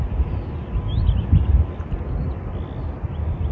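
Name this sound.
wind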